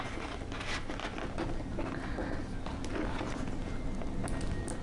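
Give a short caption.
Paper banknotes and clear plastic binder pouches rustling and crinkling as cash is handled and pages are turned, with scattered light clicks and taps throughout.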